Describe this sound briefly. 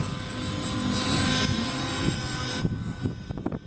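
Electric radio-controlled helicopter flying.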